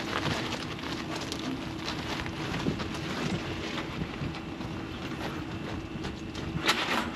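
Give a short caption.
Wind noise on the microphone, a dense rushing rumble, over a faint steady low hum.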